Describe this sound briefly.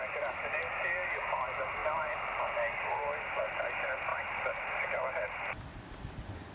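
Receiver audio from a portable HF transceiver's speaker on the 40 m band: hiss narrowed to a thin, telephone-like band.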